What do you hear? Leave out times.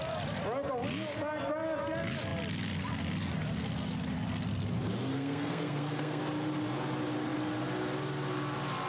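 Mega mud trucks' engines running hard down the race course, the pitch climbing and dropping again and again as the drivers rev through the mud and over the jumps.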